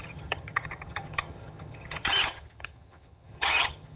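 Power drill being handled as a long drill bit is fitted in its chuck: light clicks and taps, then two short bursts of noise about a second and a half apart.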